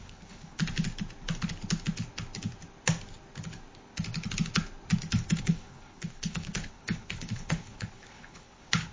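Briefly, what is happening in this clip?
Computer keyboard typing in quick runs of keystrokes broken by short pauses.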